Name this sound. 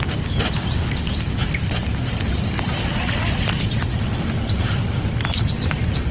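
fishing reel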